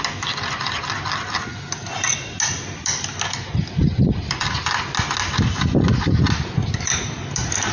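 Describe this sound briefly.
A spoon stirring yogurt raita in a cut-glass bowl: repeated light clicks of the spoon against the glass.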